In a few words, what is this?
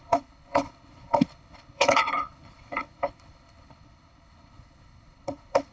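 machete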